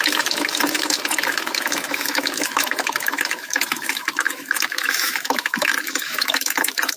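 Running water trickling and splashing down into a drain, with many small drips and splashes. It cuts off suddenly at the end.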